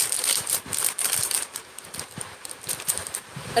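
Irregular light clicks and crinkling of plastic jewellery sachets being handled, busiest in the first two seconds. A woman starts speaking near the end.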